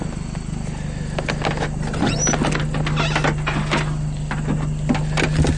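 Footsteps on asphalt and light knocks and clatter of things being handled, with a steady low hum that starts suddenly about two seconds in.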